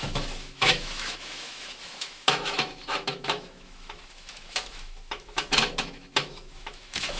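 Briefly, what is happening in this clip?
Pliers working the crimped end of a thin black steel stovepipe section: irregular metallic clicks, clanks and scrapes as the sheet metal is squeezed and bent.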